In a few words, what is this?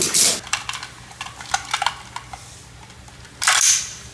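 plastic packaging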